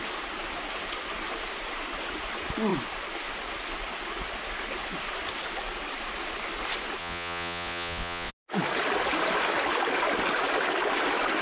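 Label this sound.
stream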